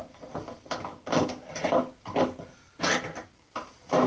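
Irregular short knocks and clunks as a metal soft-close lid-stay hinge is handled and fitted against a wooden box, with the sharpest knock near the end.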